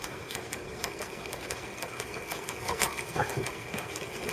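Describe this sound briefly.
A bare 1910s Junghans wall-clock movement ticking rapidly and steadily, with a few louder clicks and knocks from the mechanism scattered among the ticks.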